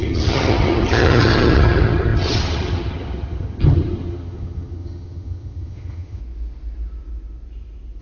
Sand pool catchers in Bubeneč
Improvisation during the workshop New maps of time with John Grzinich. Recording down at the undergrounds sand pools.
favourite sounds of prague